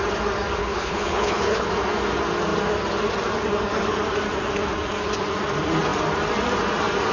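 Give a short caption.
A swarm of honeybees buzzing steadily in flight around a hive entrance, a dense hum of many wingbeats.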